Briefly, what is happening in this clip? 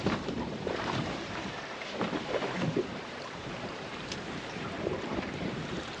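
Wind buffeting the microphone over water lapping at the hull of a small boat on a choppy sea.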